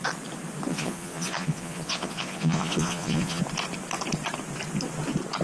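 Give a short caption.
Twelve-day-old shar pei puppies suckling at their mother's teats: irregular wet sucking and smacking clicks from several mouths at once.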